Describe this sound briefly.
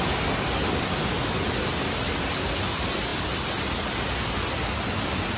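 An artificial waterfall, with water falling in sheets over stone-block walls into a pool, making a steady, even rush.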